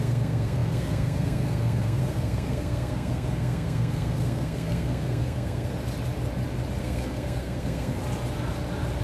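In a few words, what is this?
electric motor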